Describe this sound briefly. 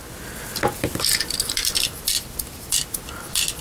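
Scattered faint clicks and scratches of a pencil tip picking at the inside of a small diecast toy truck's rear cargo area.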